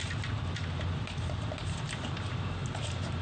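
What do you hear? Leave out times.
Hands handling a laptop LCD panel and its video cable: scattered crackles and clicks of plastic film and adhesive tape being worked loose, over a steady low hum.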